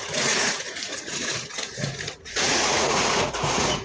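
Rustling and crinkling from hands handling bare-root desert rose seedlings, in two spells, the second starting about two and a half seconds in and lasting about a second.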